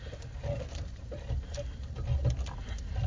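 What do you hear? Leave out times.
The can opener blade of a Swiss Army knife pushed around the rim of a tin can, cutting the lid with a patter of small irregular metal clicks, over a low background rumble.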